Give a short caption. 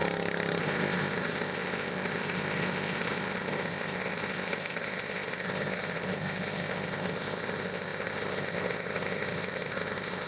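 Garden tractor engine running steadily.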